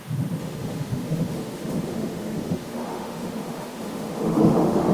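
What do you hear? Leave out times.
Thunder rumbling over steady rain.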